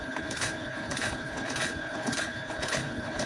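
Turn counter of a 3D-printed coil winder clicking once per turn as the bobbin spins, a click about every half second, over a faint steady hum from the winder's drive.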